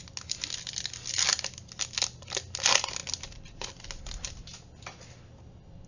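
Foil wrapper of a Topps Finest soccer card pack being torn open and crinkled by hand. It makes a run of crackles, loudest about one and a half and three seconds in, dying away after about five seconds.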